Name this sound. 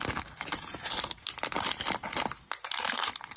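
card pack wrapper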